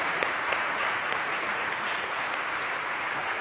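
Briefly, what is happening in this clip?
Audience applauding.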